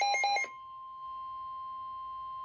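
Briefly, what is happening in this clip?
NOAA Weather Radio warning alarm tone, one steady high tone of about 1 kHz, through a Midland weather alert radio's speaker. It signals that a warning broadcast follows.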